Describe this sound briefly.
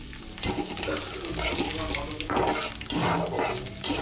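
Whole spices (bay leaf, dried red chillies, cumin and fennel) sizzling in hot oil in a steel kadai while a metal spatula stirs them, scraping against the pan several times: the phoron, the spice tempering for a dal.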